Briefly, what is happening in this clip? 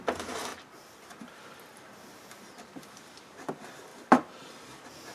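A few scattered clicks and knocks of small hardware being picked up and set down on a workbench.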